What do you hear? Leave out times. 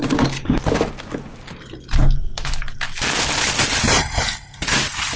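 Bubble wrap and packaging crinkling and rustling as it is handled and pulled open, with a few knocks from handling.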